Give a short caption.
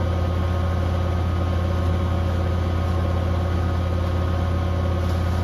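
Beko WTK104121W washing machine spinning its drum in the first intermediate spin of an eco 60°C wash: a steady motor and drum hum.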